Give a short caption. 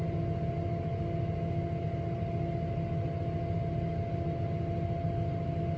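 Diesel engine and unloading auger of a harvest machine running steadily as wheat pours into a grain trailer, a constant low drone with a few held tones and a handful of faint ticks.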